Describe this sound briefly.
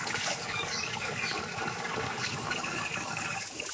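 Spring water pouring from a pipe and splashing onto stones and hands as a man washes his face, a steady rush with brief lulls a few times. Birds chirp faintly over it.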